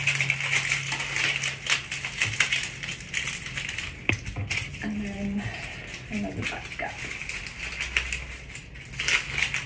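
Dry stems and leaves of a dried-flower bouquet rustling and crackling as stems are handled and pushed into the bunch, with many small sharp clicks.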